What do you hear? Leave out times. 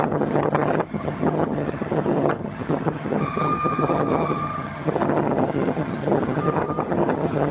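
Heavy machinery at a crane lift: a steady low drone with a held whining tone and intermittent metallic squeals and clanks.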